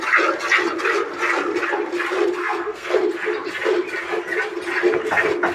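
Milk squirting into a steel pail during hand-milking, in rhythmic spurts about two or three a second.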